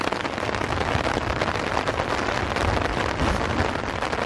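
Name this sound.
rain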